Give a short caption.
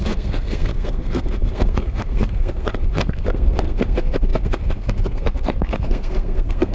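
Powdery freezer frost crunching as it is scooped up by hand and bitten and chewed right at a clip-on microphone: a dense run of fine crisp crackles with a few louder crunches.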